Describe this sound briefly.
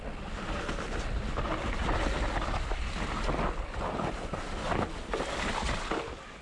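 Mountain bike being ridden down a wet, muddy trail: wind buffets the microphone over a steady rumble of tyres and the clatter of the bike over rough ground. Two short squeaks sound along the way.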